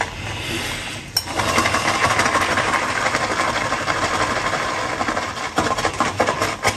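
Boar-bristle shaving brush whisked briskly in a ceramic bowl, building lather: a soft, rapid, scratchy swishing, with a short lull about half a second in and a few sharper ticks of the brush against the bowl later on.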